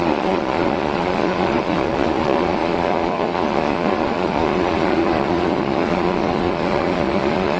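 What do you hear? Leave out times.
Running sound inside an Izukyu 8000 series electric train car at steady speed: rumbling rolling noise with a low, steady hum of several tones from the Hitachi-made drive equipment.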